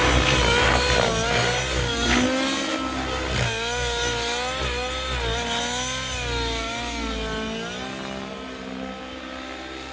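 O.S. 105 HZ-R two-stroke glow engine with a Powerboost tuned pipe and a dual-glow-plug head, driving a Thunder Tiger Raptor G4 RC helicopter in flight. Its pitch wavers up and down through the manoeuvres, and it grows fainter toward the end as the helicopter climbs away. The engine is tuned slightly rich.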